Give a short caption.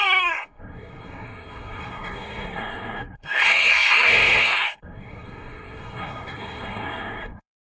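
A dog growling and snarling.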